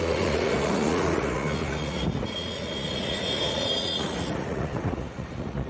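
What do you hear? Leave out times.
Tractor engines running as a convoy of farm tractors drives past, mixed with road traffic noise.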